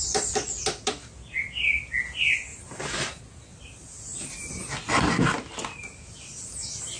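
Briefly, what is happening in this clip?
Multimeter test leads and their clips being handled on a wooden workbench.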